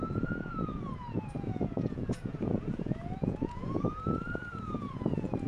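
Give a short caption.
Wailing siren.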